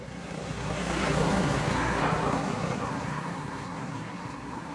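A motor vehicle going past: a low engine hum that swells to its loudest about two seconds in, then slowly fades.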